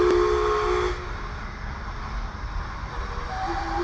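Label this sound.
steam locomotive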